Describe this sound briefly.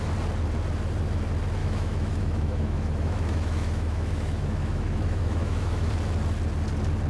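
Sportfishing boat's engines running steadily under way while trolling, with a constant low drone. Wind buffets the microphone over the rush of the wake.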